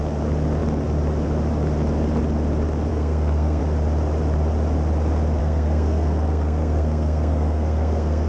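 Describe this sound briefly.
de Havilland Tiger Moth's Gipsy Major four-cylinder engine and propeller running at low power.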